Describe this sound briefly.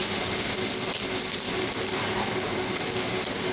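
Shrimp and scallops sizzling on a teppanyaki steel griddle, a steady hiss, with a few light clicks of a metal spatula and fork against the griddle.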